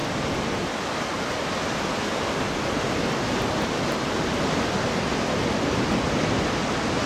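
Ocean surf churning and foaming among rocks, a steady rushing wash of water.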